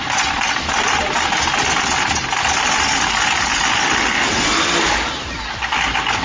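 Rotax 912 iS four-cylinder boxer engine of a Viper SD4 light aircraft being started: a run of uneven firing pulses as it catches, then running steadily and louder for a couple of seconds before dropping away about five seconds in.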